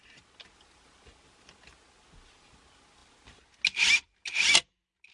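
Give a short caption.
Several short scraping and rubbing noises as heavy battery cables and a battery disconnect switch are handled and fitted against a wall panel.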